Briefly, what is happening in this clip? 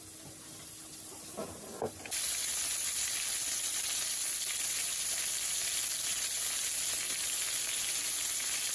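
Floured cod pieces frying in a pan.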